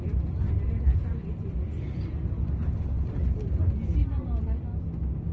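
Steady low road and engine rumble inside a moving vehicle cruising along a highway.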